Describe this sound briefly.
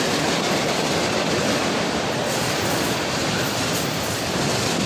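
Freight train of autorack cars rolling past at close range.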